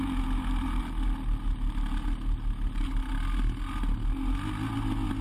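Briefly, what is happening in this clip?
Loud enduro motorcycle engine running on a dirt trail, its revs rising and falling over and over as the throttle is worked.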